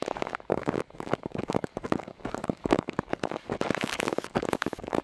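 Heavy rain and handling crackling on the plastic Ziploc bag sealed around the camera. It is a dense, irregular patter of sharp taps and crinkles, close up and loud.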